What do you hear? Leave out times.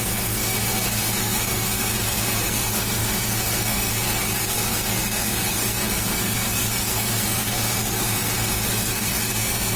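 Steady loud hiss with a low electrical hum underneath, unchanging: the noise floor of an open recording microphone or computer, with no other sound.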